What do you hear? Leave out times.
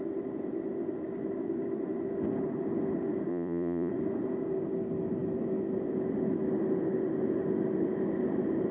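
Road noise of an e-bike ride: a steady motor whine over wind and tyre noise.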